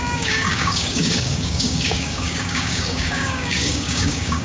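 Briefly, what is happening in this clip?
Tap water running into a sink and splashing unevenly, with brief louder gushes.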